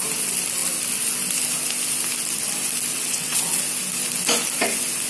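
Sliced potatoes sizzling steadily in hot oil in a kadai, the gas just turned off. Two light clicks sound near the end.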